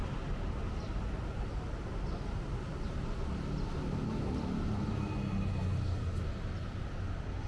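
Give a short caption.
Steady street traffic noise from vehicles.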